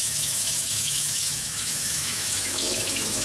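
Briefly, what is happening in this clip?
Water running from a spring-spout pull-down kitchen faucet into the sink.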